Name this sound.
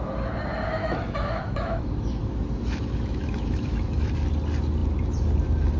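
chicken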